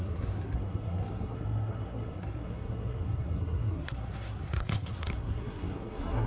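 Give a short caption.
Steady low background rumble.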